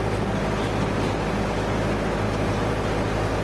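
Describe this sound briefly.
A 1955 Bucyrus-Erie 15B cable shovel running steadily under load as it digs and swings.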